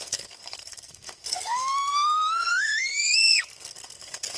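A child's long, loud shriek that climbs steadily in pitch for about two seconds, starting about one and a half seconds in, then cuts off suddenly.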